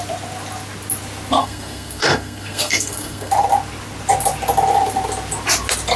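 Scattered clicks and knocks of metal parts being handled on a WP AER 48 motorcycle fork's oil-filled damping cartridge at the vise, with one sharp knock about two seconds in and a few faint short squeaks.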